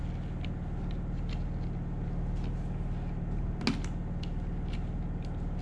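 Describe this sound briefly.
Scattered small clicks and taps of hands working the plastic parts and wire connectors of a gel blaster as its cables are pulled and its circuit board is freed, over a steady low hum.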